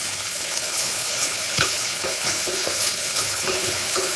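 Broccoli, potato and onion frying in butter in a pressure pan, stirred and scraped with a wooden spatula, with a sharp knock about two seconds in.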